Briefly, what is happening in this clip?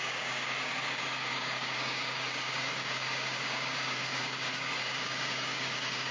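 Heat gun blowing hot air steadily with a low motor hum, warming a water-soaked hide glue joint so the glue liquefies and the joint can be broken loose.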